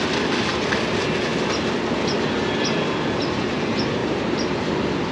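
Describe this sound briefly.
A steady distant rumble of city noise.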